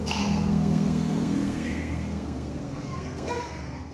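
A motor vehicle's engine running as a steady low hum, strongest in the first two seconds, then fading somewhat.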